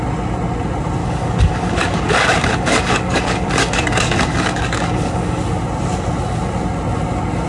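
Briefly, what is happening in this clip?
Thin plastic carrier bag crinkling and rustling as a styrofoam takeout container is handled and bagged, in two spells.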